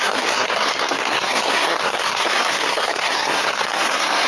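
Wind rushing and buffeting over the microphone of a camera carried on a moving roller coaster: a dense, steady, crackling rush.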